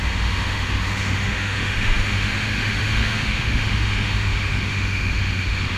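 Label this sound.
motorcycle engine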